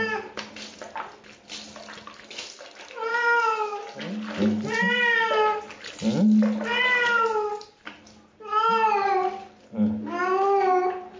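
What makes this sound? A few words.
cat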